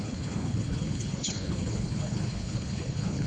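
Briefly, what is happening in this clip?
Steady low outdoor background rumble, with a few brief, high, falling squeaks.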